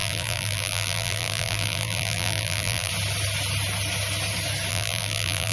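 Steady sizzle of tomato masala frying in a pan on the gas stove, with a low hum underneath.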